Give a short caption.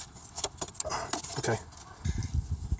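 A hand ratchet clicking in bursts, with clinks of sockets and metal tools, as the accessory drive belts of a Toyota 3MZ-FE V6 are loosened.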